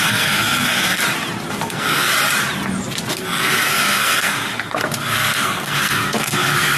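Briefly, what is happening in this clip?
Clear plastic film crinkling as it is handled.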